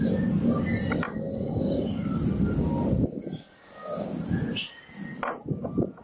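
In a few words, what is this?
bird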